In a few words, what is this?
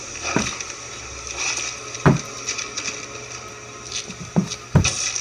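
footsteps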